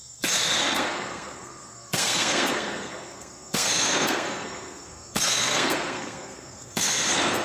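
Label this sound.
revolver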